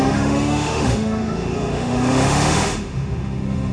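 Dodge Charger Hellcat's supercharged V8 accelerating hard: the engine note climbs, dips at a gear change about a second in, climbs again, then falls away to a lower, steadier note near three seconds.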